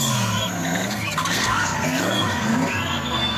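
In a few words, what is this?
car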